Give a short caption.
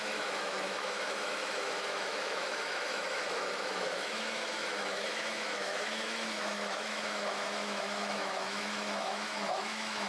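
Countertop blender running steadily, mixing a cornmeal cake batter while milk is poured in through the lid.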